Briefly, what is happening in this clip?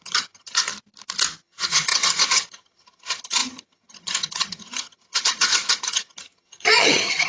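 A 3x3 Rubik's cube being turned fast in a speed solve: bursts of rapid plastic clicking and rattling from the layer turns, with short pauses between them.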